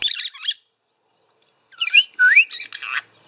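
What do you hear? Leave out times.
Lorikeets giving short shrill squawks and chirps in separate bursts, some with quick rising whistles.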